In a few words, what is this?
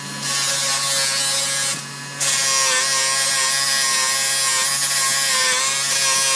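bench grinder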